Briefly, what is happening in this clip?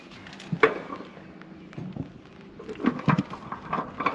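Metal clinking and rattling of propane railcar valve fittings as a plug is threaded in by hand.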